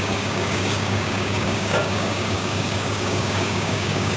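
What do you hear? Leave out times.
High-pressure water spray hissing as it washes down a tractor, over the steady low drone of a running motor.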